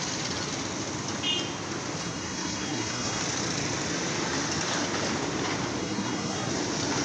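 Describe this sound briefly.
Steady sizzling of potato fries deep-frying in hot oil in large woks over gas burners.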